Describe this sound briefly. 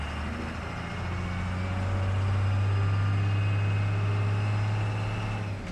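12-valve Cummins 5.9 L inline-six turbo diesel pulling a truck away from a stop and up a hill, heard inside the cab. The engine's pitch climbs only slowly because the truck is badly down on power.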